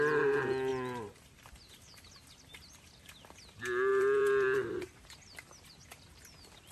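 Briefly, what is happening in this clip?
Cattle mooing.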